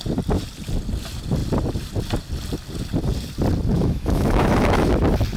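Water splashing up around a flooded drain cover as a child jumps up and down on it, a series of sharp splashes with each landing that run together into a continuous spray about halfway through. Heavy wind buffeting on the microphone underneath.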